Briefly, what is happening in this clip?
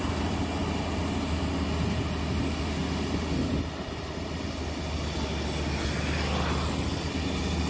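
Diesel engines of a Tata Hitachi crawler excavator and a tipper truck running steadily with a low rumble.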